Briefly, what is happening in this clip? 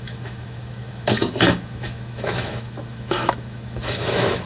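Small metal jaw harp parts and hand tools being handled on a wooden board.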